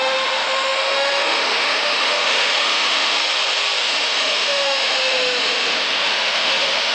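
Diesel pulling pickup held at high revs at the start line, its turbo spooled up with a loud, rushing hiss. The engine pitch climbs slowly, then drops sharply about six seconds in and holds lower.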